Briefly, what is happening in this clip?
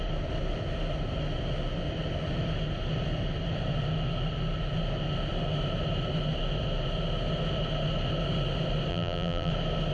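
2017 Honda Africa Twin's parallel-twin engine running at a steady cruising speed, mixed with wind and road noise, held at an even pitch with no change in revs.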